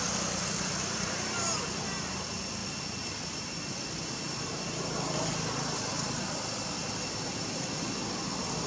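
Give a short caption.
Outdoor background noise: a steady rushing that slowly swells and fades, with indistinct voices underneath.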